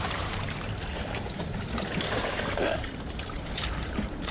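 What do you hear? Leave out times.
Wind rumbling on a body-worn action camera's microphone on an open shoreline, with a few light knocks and rustles from the wearer moving about.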